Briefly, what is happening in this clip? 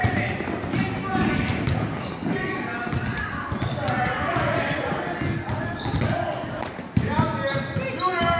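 Basketball being dribbled on a hardwood gym floor amid overlapping shouts and chatter from players and spectators, echoing in the large gymnasium.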